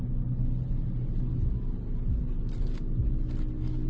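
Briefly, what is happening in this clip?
Automatic car wash running, heard muffled from inside the car: a steady low rumble.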